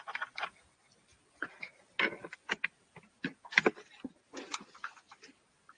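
Irregular clicks, knocks and rustles of a headset being handled and put on close to the microphone.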